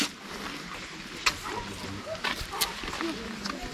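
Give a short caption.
A few sharp, irregular crunches of raw sugar cane being bitten and chewed for its juice, under faint low voices.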